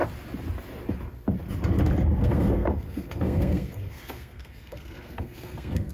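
Handling noise: a low rumble with a few soft knocks, one sharper knock about one and a half seconds in, as fabric and things are moved about and the patch is set under the sewing machine's presser foot.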